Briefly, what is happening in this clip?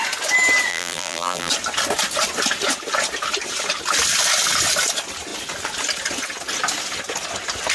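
Wild boar eating wet feed from a basin: steady slurping and chomping, many short wet clicks.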